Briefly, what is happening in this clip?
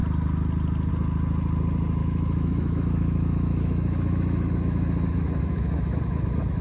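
Motorcycle engine running as the bike is ridden, heard from the rider's seat.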